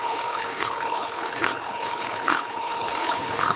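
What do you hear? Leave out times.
Electric hand mixer running at a steady whine, its twin wire beaters churning flour into batter in a plastic bowl, with frequent light ticks as the beaters knock against the bowl.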